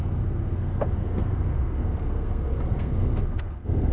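Steady low rumble of a lorry's diesel engine and road noise heard inside the cab, moving slowly in congested traffic, with a few faint clicks and a brief dip just before the end.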